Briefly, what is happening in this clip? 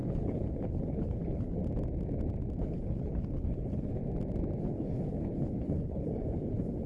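Wind buffeting the microphone of a helmet-mounted action camera on a moving road bike: a loud, steady low rumble.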